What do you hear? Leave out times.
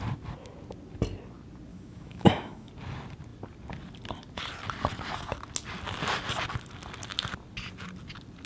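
Close-miked biting and chewing of baked naan, its crisp crust crunching, with many sharp wet mouth clicks.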